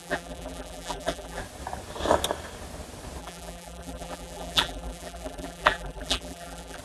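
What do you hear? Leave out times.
A person eating instant noodles close to the microphone: slurping and chewing mixed with irregular sharp clinks of a spoon and fork against a stainless steel tray. A steady low hum runs underneath.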